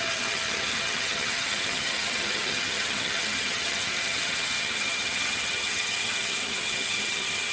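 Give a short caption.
Builders Automation CNC stair router's 7-horsepower spindle cutting into a pine stair stringer: a steady, loud high whine of the router bit in the wood over a constant rushing noise from the machine's dust extraction.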